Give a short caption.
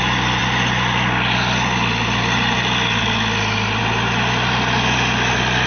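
JCB 3DX backhoe loader's diesel engine running steadily as the machine works its front loader bucket, its pitch shifting slightly up and down.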